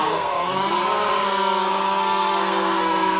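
Stihl 026 (MS260) two-stroke chainsaw running at high revs while cutting through a log. Its pitch dips briefly about half a second in, then recovers and holds steady.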